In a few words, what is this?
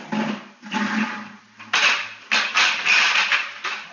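puppy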